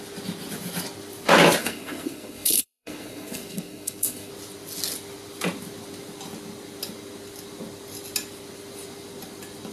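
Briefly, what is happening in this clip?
Bone folder scraping and creasing folded paper strips on a cutting mat in quick, repeated strokes.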